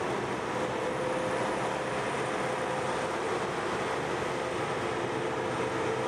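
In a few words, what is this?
combine harvester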